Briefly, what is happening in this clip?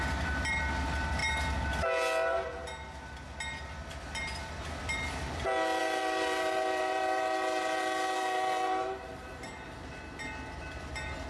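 CSX freight locomotive's Nathan K5H five-chime air horn blowing a short blast.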